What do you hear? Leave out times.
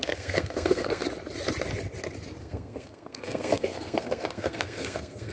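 Indistinct voices mixed with irregular clicks and knocks from handling close to the microphone.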